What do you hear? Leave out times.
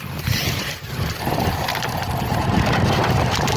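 Wind rushing over the microphone and tyre rolling noise of a road bicycle riding along a paved path, with scattered small clicks and rattles.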